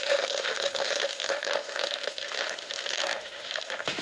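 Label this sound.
frying food, pouring liquid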